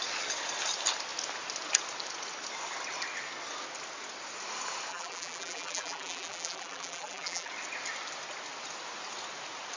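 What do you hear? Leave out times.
Steady sound of water trickling and dripping.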